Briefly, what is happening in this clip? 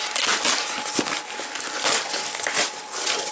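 Foam packing peanuts rustling and squeaking in a cardboard box as a hand digs through them, with the box's flaps scraping.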